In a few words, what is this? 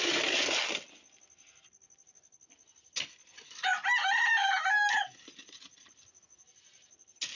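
rooster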